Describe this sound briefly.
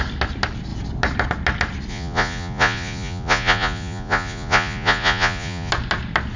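Chalk writing on a blackboard.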